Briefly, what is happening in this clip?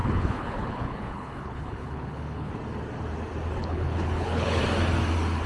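Street traffic: a few cars driving past one after another, each swelling and fading with engine and tyre noise over a steady background hum.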